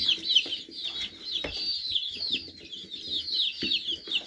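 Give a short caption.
A flock of young chicks, a few weeks old, peeping continuously: many short, high, falling peeps overlapping.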